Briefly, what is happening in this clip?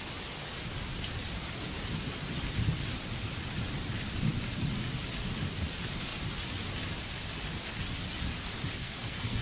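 Steady rain falling.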